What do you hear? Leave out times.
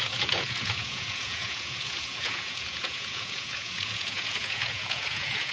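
Steady sizzle of chicken keema frying in a karahi.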